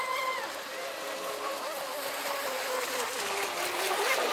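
Electric RC speedboats running on brushless motors, a whine that dips and rises in pitch with the throttle over a steady hiss of water. A second, higher whine joins about four seconds in.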